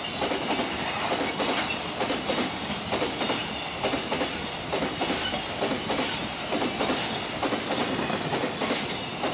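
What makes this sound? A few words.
freight train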